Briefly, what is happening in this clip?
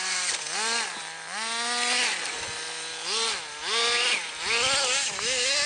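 Stock 2.5cc two-stroke nitro glow engine of an HPI Nitro MT 1 radio-controlled truck, revving up and down over and over as it is driven, and dropping back to a steady idle in between.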